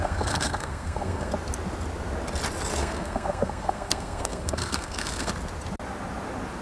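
Wood fire crackling in a brick oven's firebox while lumps of charcoal clatter in from a sack: scattered sharp clicks and pops over a steady low rumble. The sound changes abruptly about six seconds in.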